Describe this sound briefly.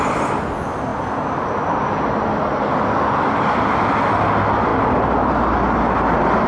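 Road traffic noise of cars, a van and a coach travelling along a dual carriageway, with tyre and engine noise growing louder as the coach draws near.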